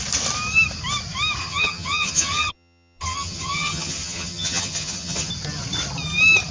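Baby macaque crying: a run of short, high calls that rise and fall in pitch, about three a second. The sound cuts out for half a second about two and a half seconds in, and a louder, longer call comes near the end.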